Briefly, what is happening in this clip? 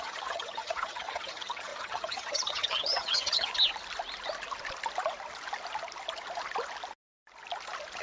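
A looped recording of a trickling stream.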